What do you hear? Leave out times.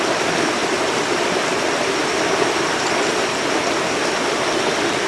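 Steady rushing noise of running water, with a faint, thin, high steady tone and a few faint clicks.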